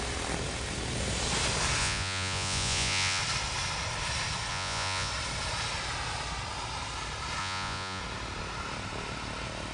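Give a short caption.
Airbus A319 airliner's jet engines during landing.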